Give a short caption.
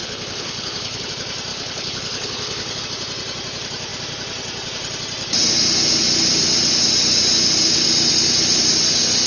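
Portable bandsaw sawmill's gas engine idling.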